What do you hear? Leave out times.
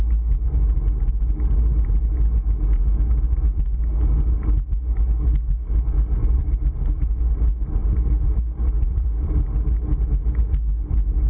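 Wind buffeting a GoPro Hero 3's microphone on a moving bicycle: a loud, steady, low rumble with road noise and frequent small knocks from bumps.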